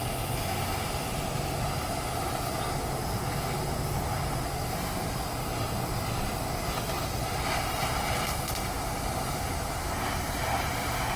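Hand-held propane torch burning steadily, its flame giving a continuous rushing noise as it is played over bread.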